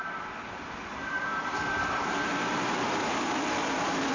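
Kintetsu electric train arriving at the platform: a short two-tone horn note about a second in, then the running noise of wheels and motors grows louder as the train draws alongside.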